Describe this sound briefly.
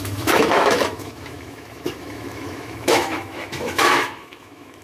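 Metal plate clanking against a large metal cooking pot as raw chicken pieces are tipped into the gravy.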